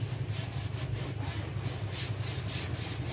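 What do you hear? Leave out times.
Paintbrush scrubbing a first coat of paint onto a plywood boat hull.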